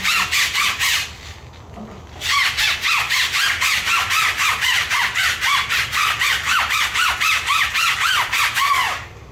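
Stiff tire brush scrubbing a foam-covered rubber tire sidewall in quick back-and-forth strokes, about four a second, squeaking on each stroke. It pauses for about a second around one and a half seconds in, then resumes and stops just before the end.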